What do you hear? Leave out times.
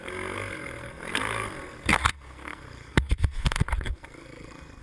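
Honda XR200 dirt bike's single-cylinder four-stroke engine revving up and down as it is ridden along a trail, heard from a helmet camera with wind rushing over the microphone.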